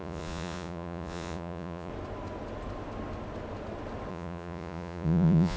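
A man's short closed-mouth "mmm" of enjoyment, rising and falling in pitch about five seconds in, while he chews a charcoal-grilled mushroom. Under it runs a steady low background rumble with a faint steady tone.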